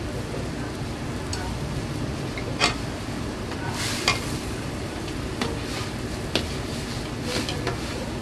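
Steady hiss of a gas-fired wok station, with noodles boiling in a steel wok and vegetables frying in the pan beside it. Scattered sharp clinks of a wire-mesh strainer and wooden chopsticks on the wok as the noodles are stirred and lifted out.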